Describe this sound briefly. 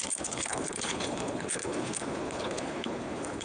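Close handling noises of fishing gear and chum: scattered clicks, scrapes and crackles.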